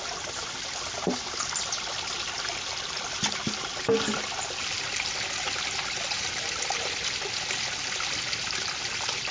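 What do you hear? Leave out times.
Stream water running steadily with a light trickle.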